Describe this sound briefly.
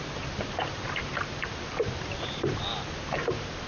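Water slapping irregularly against the hull of a race powerboat sitting nearly still in choppy water.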